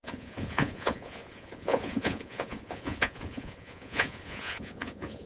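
Screwdriver tightening worm-gear hose clamps on the radiator hoses: irregular small clicks and light knocks of the tool and the clamps.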